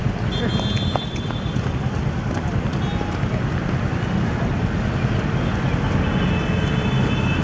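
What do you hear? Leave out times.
Road traffic.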